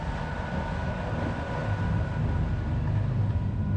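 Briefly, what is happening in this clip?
A sailing catamaran's inboard diesel engines running at low speed while manoeuvring.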